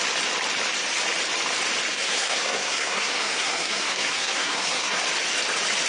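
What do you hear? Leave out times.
Spring water gushing steadily from a pipe spout and cascading over rocks into a shallow pool, an even rush of splashing water.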